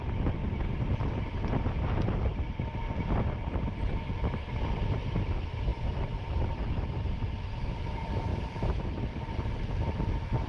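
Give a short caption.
A vehicle under way: a steady, loud rumble with a constant whine above it that holds one pitch throughout.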